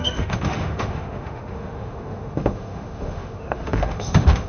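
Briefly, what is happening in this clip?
A wooden front door being opened.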